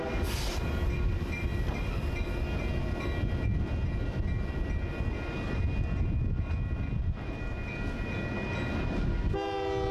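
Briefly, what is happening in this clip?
Union Pacific freight locomotive horn. There are two blasts early on.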